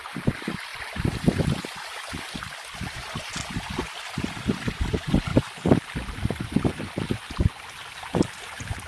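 Wind buffeting the microphone in irregular low rumbles, over a steady hiss.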